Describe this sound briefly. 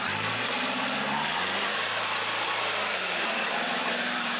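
Engine of a four-wheel-drive pickup truck revving up and falling back again and again as it crawls through deep mud, over a steady noisy churn.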